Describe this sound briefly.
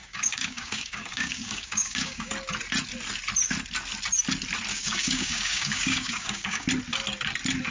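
Water from a hand pump gushing and splashing over grapes in a steel bowl and into a concrete trough, with the pump's handle knocking and creaking in a steady rhythm of strokes.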